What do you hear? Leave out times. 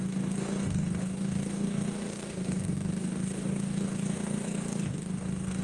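GY6 scooter's single-cylinder four-stroke engine running steadily.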